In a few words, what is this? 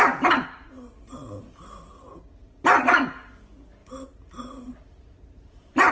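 dog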